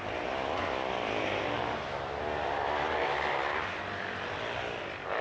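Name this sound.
engine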